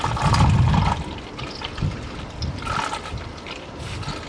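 Engine oil draining from a diesel Nissan Y60 Safari's oil pan through a one-touch drain valve and hose, trickling and gurgling unevenly into a container, with louder swells about half a second in and again near three seconds.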